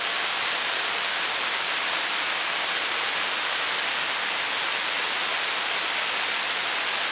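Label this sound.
Tesla coil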